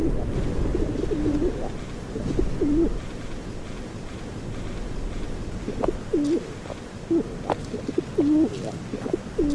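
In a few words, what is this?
train, pigeon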